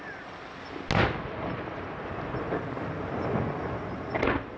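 Two loud bangs from aerial fireworks shells, about three seconds apart. The first trails off in a rumbling echo.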